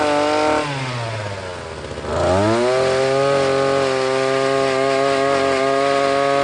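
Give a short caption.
Two-stroke chainsaw cutting firewood, held at full throttle.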